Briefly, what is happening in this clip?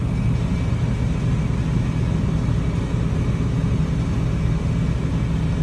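A steady low rumbling hum that does not change.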